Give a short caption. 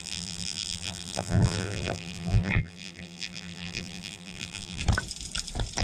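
Underwater sound through a camera housing.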